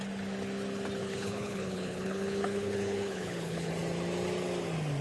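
Komatsu crawler bulldozer's diesel engine running steadily under load as the blade pushes broken concrete and earth, its note stepping lower twice in the second half.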